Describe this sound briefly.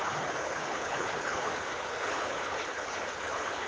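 Floodwater near peak flow rushing steadily over and past a submerged low-level bridge.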